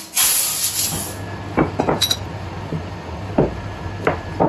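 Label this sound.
air blow gun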